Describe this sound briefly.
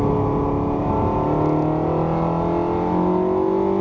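Porsche 918 Spyder's V8 heard from inside the cabin under hard acceleration on track, its note climbing through the revs and dropping back at each upshift.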